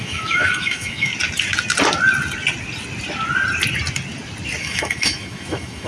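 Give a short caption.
Birds calling outdoors.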